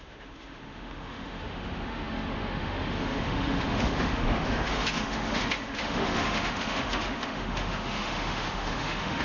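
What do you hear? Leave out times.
High-reach demolition excavator's diesel engine running steadily while the machine tears into a concrete building, with repeated crunching and cracking of breaking concrete and falling debris.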